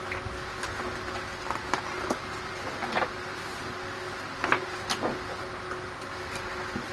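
Stiff pages of a wallpaper sample book being turned and handled: a few short rustles and soft knocks, over a steady background hum.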